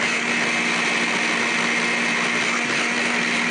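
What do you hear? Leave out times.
Electric stick blender with a chopper bowl attachment blitzing a coriander, garlic, ginger, lime juice and oil dressing to a coarse paste.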